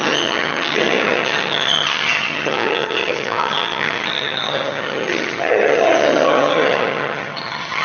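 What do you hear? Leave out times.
Table tennis ball ticking off paddles and the table in quick rallies.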